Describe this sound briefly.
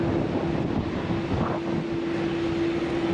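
Boeing 787-9's GEnx turbofan engines at idle thrust as the airliner taxis, a steady hum.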